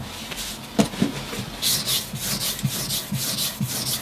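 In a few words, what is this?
knife sharpening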